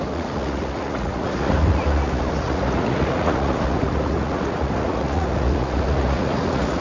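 Strong wind blowing across the microphone, swelling in gusts, over a steady wash of waves breaking.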